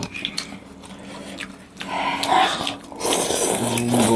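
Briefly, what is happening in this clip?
Eating noises: a few soft chewing clicks.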